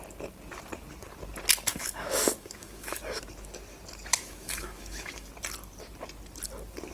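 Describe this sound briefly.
Eating sounds: Big Bon instant noodles slurped up off a fork and chewed.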